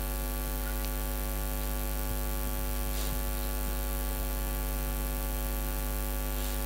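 Steady electrical mains hum with a light buzz from the live sound system's audio line, unchanging throughout, with a couple of very faint ticks.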